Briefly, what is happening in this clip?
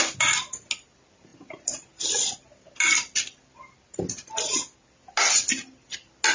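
A metal spoon clinking and scraping against a stainless steel bowl of snails in coconut milk.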